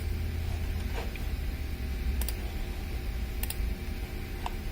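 Computer mouse clicking: three quick double clicks a little over a second apart, over a low steady hum.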